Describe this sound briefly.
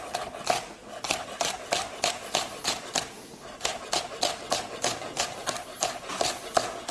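Chef's knife slicing a spring onion into thin rounds on a plastic cutting board.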